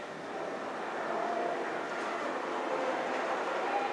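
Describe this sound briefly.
Mitsubishi rope-traction passenger elevator car travelling downward.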